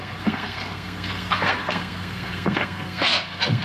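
A few irregular footsteps and light taps, with a louder scuff about three seconds in, as a hand goes to a wall, over the steady low hum of an old film soundtrack.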